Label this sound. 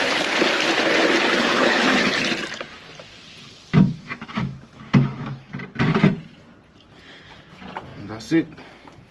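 pouring water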